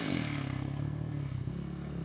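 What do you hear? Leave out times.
Dirt bike engine revving hard and climbing slowly in pitch under load on a steep gravel hill climb.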